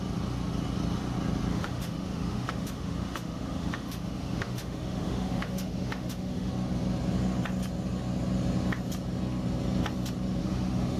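Pneumatic staple gun firing fasteners into an OSB board, about fifteen sharp shots at uneven intervals, over a steady machine hum.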